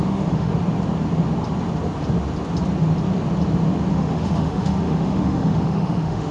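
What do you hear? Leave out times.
Inside a semi truck's cab at highway speed: the truck's diesel engine drones steadily over the rumble of tyres on the road.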